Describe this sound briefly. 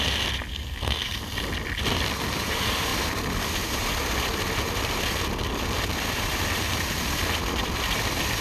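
Loud, steady rush of freefall wind on a body- or helmet-mounted camera's microphone.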